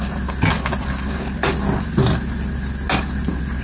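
A wooden stirring stick knocking against a metal cooking pot as noodles in sauce are stirred: about four faint, sharp clicks spaced roughly a second apart.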